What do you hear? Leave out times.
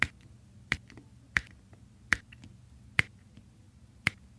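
Diamond painting pen tapping round resin drills onto the sticky canvas.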